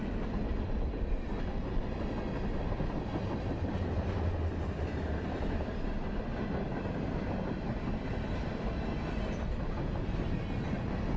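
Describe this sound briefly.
A long freight train's cars rolling steadily past, their steel wheels running over the rails.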